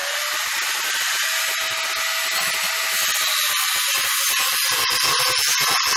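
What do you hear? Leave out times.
Electric angle grinder with a cut-off wheel cutting into a flat steel bar: a steady high motor whine under a harsh grinding hiss.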